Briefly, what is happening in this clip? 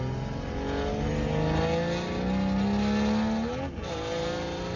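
Built 1,100 hp Cummins diesel in a Dodge Ram pulling hard under acceleration, heard from inside the cab: its note holds steady.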